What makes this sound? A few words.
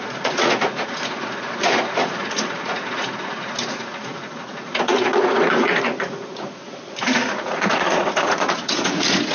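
K'Nex machine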